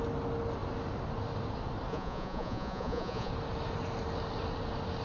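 Boat motor running steadily: a low rumble with one steady hum through it.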